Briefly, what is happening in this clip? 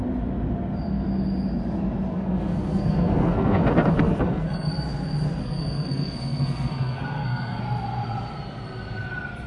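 TTC T1 subway train pulling into an underground station.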